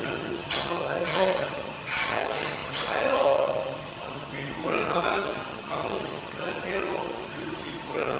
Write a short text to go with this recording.
dismantling of scaffolding after renovating the Wolf-Dietrich-Mausoleum